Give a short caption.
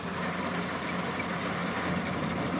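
Kubota rice combine harvester running steadily under load while it cuts rice: a continuous diesel engine drone with the rushing noise of its threshing machinery.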